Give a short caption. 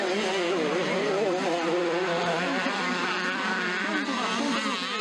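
Several small two-stroke dirt bikes racing, their engines revving up and down as they power out of turns and shift, overlapping with one another the whole time.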